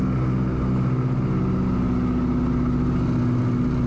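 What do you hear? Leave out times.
Ford Tri-Motor's radial engines droning steadily in cruise flight, heard from inside the cabin.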